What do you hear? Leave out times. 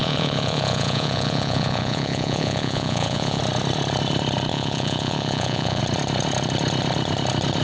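Maru SV20 brush cutter's small petrol engine running steadily at idle.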